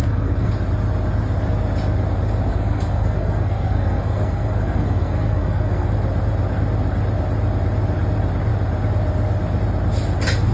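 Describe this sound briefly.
Steady low rumble inside a 1975 AM General bus standing still.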